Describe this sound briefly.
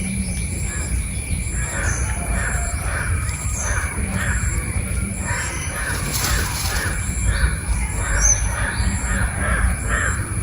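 Wild birds calling, faint.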